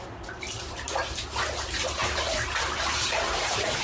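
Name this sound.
water splashing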